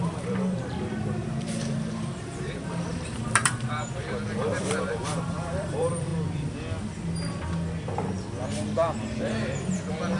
Cl., Mompós, Bolívar, Colombia - Areneros del Magdalena
Un grupo de areneros llena un furgón con arena sacada del río Magdalena, mientras conversan. En el río se ven otras barcas sacando arena del fondo del río.
2 May 2022